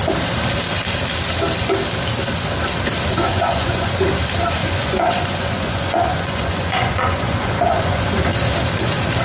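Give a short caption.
Shallots sautéing in oil in a small saucepan: a steady frying sizzle with a spatula stirring, scraping and knocking against the pan in scattered clicks.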